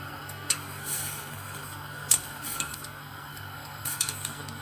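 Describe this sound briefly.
Sharp, scattered clinks of chopsticks knocking against a stainless-steel pot while instant ramen noodles boil in it, over a steady hum.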